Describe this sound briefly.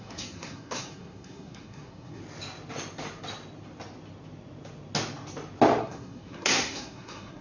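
Panels of a folding LED photo light box being handled and set in place: a series of irregular clicks and knocks.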